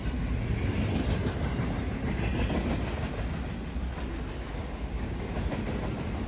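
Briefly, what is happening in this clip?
Loud rumble of a freight train of container wagons rolling past close by, its wheels clicking over the rail joints now and then.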